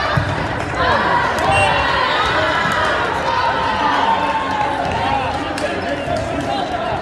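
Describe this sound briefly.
Indoor volleyball match on a hardwood gym floor.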